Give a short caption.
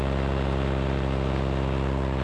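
Paramotor engine and propeller running steadily at cruise in flight.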